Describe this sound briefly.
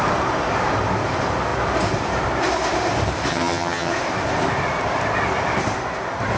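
Running noise of a Budd-built Miami Metrorail rapid transit car at a station platform, a steady hum and rumble.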